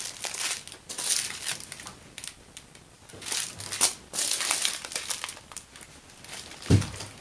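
Small clear plastic bags of diamond-painting drills crinkling in scattered bursts as they are picked up, handled and set down. A single soft thump about six and a half seconds in.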